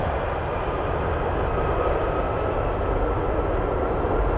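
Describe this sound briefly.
Boeing 747-200 freighter's four Rolls-Royce RB211-524D turbofans running at take-off power during the take-off roll.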